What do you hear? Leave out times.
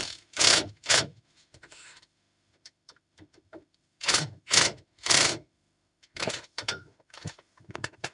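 Cordless impact wrench run in short bursts, driving home the front brake caliper bracket bolts.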